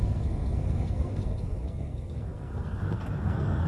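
Steady low engine and road rumble of a vehicle driving, heard from inside the cabin, growing a little louder and rougher about two and a half seconds in as it picks up speed.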